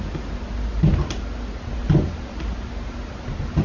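Fingernails picking and scratching at adhesive tape on a laptop LCD panel, giving a few short sharp clicks about a second apart.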